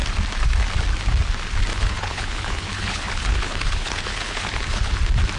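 Steady rain falling on the water and the boat, a fine even hiss speckled with drops, with an uneven low rumble underneath.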